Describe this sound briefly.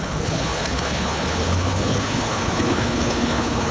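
Claas Lexion combine harvesters working in a rapeseed field, a steady loud drone of diesel engine and threshing machinery.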